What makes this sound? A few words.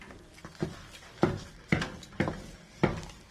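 pot stirring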